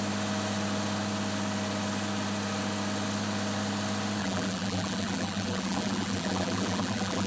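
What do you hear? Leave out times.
Massey Ferguson 399 tractor's six-cylinder Perkins diesel running steadily under way, a deep, even engine note.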